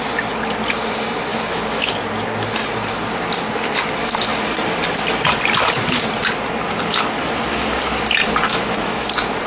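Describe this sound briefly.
A thin stream of tap water trickling into a stainless steel bowl, with scattered drips, splashes and wet rubbing as blanched pufferfish pieces are rinsed and rubbed clean with a cloth in the water.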